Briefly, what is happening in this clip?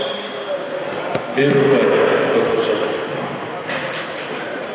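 Belt-wrestling bout on a padded mat in a reverberant sports hall: voices talk and call around the mat.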